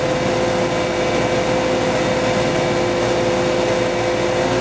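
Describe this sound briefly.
A 125 hp hydraulic thruster system running steadily under power, giving a steady machine hum with several held tones whose pitch shifts slightly a couple of times, over the rush of churning prop wash.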